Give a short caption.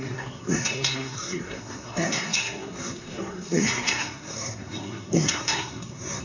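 Metal clinking and clanking from a cable machine.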